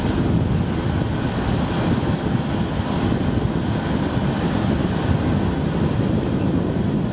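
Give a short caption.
Steady, loud jet-aircraft noise on an airport apron, with a steady high whine over a broad rush.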